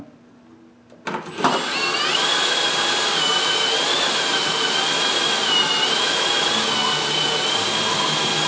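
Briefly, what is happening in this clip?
Hand drill spinning a Lisle 15000 cylinder hone in the bore of a 12 hp Briggs & Stratton engine, a steady whine with a slightly wavering pitch.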